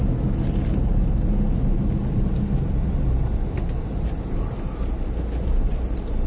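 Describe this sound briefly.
Steady low road and engine noise of a moving car, heard from inside the car.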